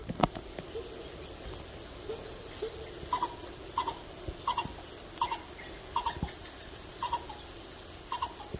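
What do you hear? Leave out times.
Steady high-pitched insect chorus.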